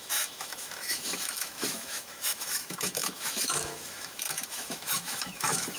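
Rubber drive belt of a Ski-Doo snowmobile rubbing and scraping against the metal sheaves of the secondary clutch as it is worked on by hand, with irregular light knocks and rubs.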